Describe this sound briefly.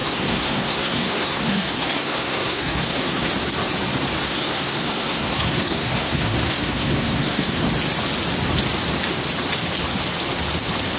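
Heavy rain falling steadily and dripping off a roof edge.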